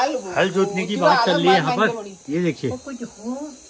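A woman talking in conversation, her speech trailing off near the end, over the steady high chirring of crickets.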